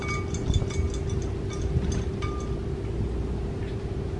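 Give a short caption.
Battery-powered robotic toy fish swimming in a glass bowl of water.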